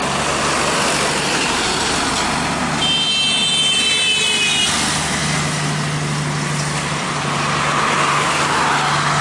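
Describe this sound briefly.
Diesel engines of heavy Scania grain trucks on the highway, over tyre and traffic noise.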